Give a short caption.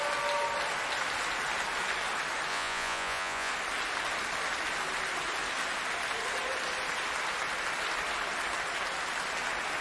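Concert audience applauding steadily.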